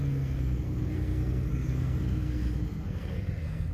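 Jeep engine running steadily, a low drone that eases a little about three seconds in.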